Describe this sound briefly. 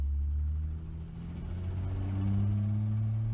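Cummins diesel pickup engine running and revved up and down several times, with a turbo whistle rising and falling along with it.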